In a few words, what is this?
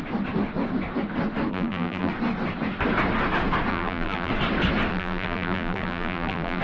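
steam locomotive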